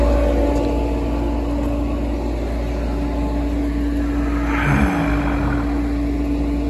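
Pool filter pump motor running with a steady hum and a constant tone. About five seconds in, a brief whoosh with a falling pitch passes over it.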